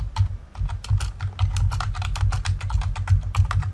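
Typing on a computer keyboard: a quick, steady run of keystrokes over a low hum.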